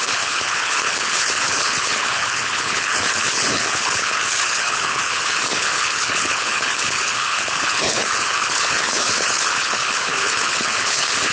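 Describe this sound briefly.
Meat grilling in a wire grill basket over hot charcoal: a steady sizzling hiss with many small crackles and pops.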